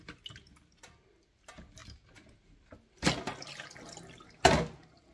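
Cherries being rinsed in a red plastic container in a stainless steel sink: water dripping and sloshing with small clicks of fruit and plastic, a louder rush of water about three seconds in, and a short, loud sharp knock about a second later.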